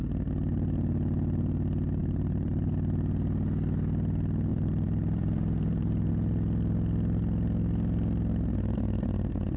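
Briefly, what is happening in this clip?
Triumph Scrambler 1200 XC's 1200 cc parallel-twin engine running steadily at road speed.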